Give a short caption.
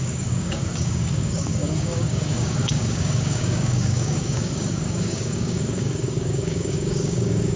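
A motor vehicle engine running.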